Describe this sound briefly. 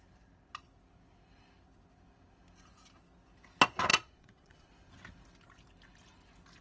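A spoon stirring a thick, wet mixture of ground beef, beans, corn and cheese in a glass mixing bowl.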